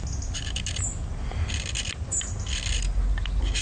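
A sharp knife blade scraping a small piece of wood to smooth it: a few short, faint scraping strokes. A couple of faint high bird chirps come through as well.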